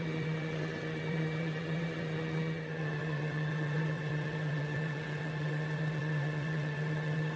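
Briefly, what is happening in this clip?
A workshop machine's electric motor running with a steady hum and whine, its pitch jumping suddenly to a new steady note a few times.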